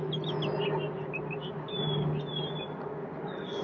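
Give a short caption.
Birds chirping over a steady low drone that slowly falls in pitch, with a few brief sharp noises.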